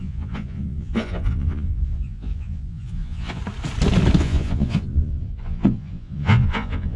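A bucket tipped into a plastic cooler holding freshly caught tilapia: a rushing pour for about a second and a half around the middle, with a shorter rustle near the end. There are knocks from handling the cooler and bucket, and wind rumbles on the microphone.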